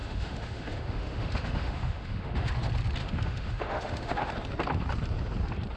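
Wind buffeting a helmet-mounted microphone on a mountain bike descending dirt singletrack, with the tyres rolling over dirt and rocks and the bike rattling and clicking over the bumps.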